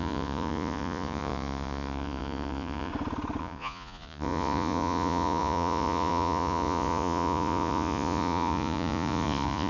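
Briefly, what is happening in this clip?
Trail bike engine running under way while riding, its engine speed rising and falling with the throttle.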